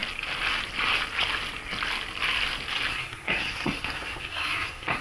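Wooden spoon stirring a wet mixture of vermicelli, shrimp and sauce in a pot: faint squishing and scraping, with two clicks of the spoon against the pot, one about three and a half seconds in and one near the end.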